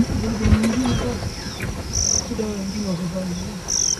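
Insects calling with a steady high-pitched trill, swelling louder briefly about two seconds in and again at the end, over a low wavering hum.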